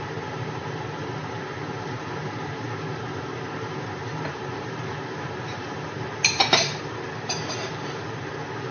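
A wooden spatula stirring vegetables and sauce in a non-stick pot over a steady low hum, then a quick cluster of three sharp knocks and one more a moment later as the spatula is tapped against the pot and lifted out.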